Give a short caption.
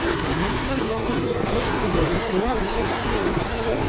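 Several 1000 cc side-by-side (UTV) race engines revving as they race on a dirt track, many overlapping engine notes rising and falling throughout.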